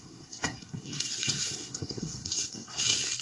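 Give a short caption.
Egg-coated bread frying in ghee on a dosa tawa, sizzling faintly in patches, while a metal spatula scrapes and taps against the pan several times.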